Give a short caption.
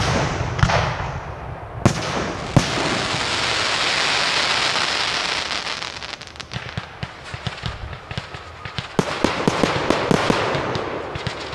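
Aerial firework shells bursting.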